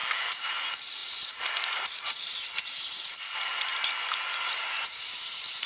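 Craftsman corded electric chainsaw revving in about six short bursts, each rising in pitch as the motor spins up and falling as it stops. The sound is sped up, so the motor comes out as a thin, high-pitched whine.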